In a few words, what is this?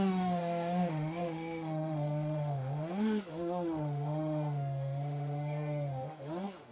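chainsaw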